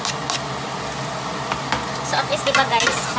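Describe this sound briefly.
Chopped onion and garlic sizzling in oil in a nonstick frying pan as they are sautéed, stirred with a wooden spatula that gives frequent sharp clicks and knocks against the pan.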